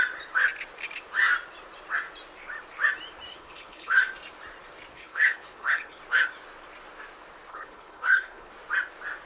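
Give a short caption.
Black-crowned night herons calling as they leave their roost: short calls, one after another at irregular intervals and sometimes in quick runs, several birds at once. Behind them is a steady hiss from lake swell and a faint, steady high drone of cicadas and crickets.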